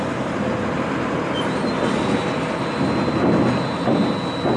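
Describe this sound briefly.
JCB 510-56 telehandler's diesel engine running steadily under hydraulic load as the boom retracts and lowers.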